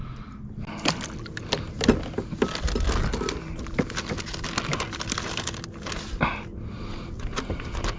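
Close handling noise: a run of sharp clicks, knocks and crinkling rustles from about a half to six and a half seconds in, with a dull thud about two and a half seconds in.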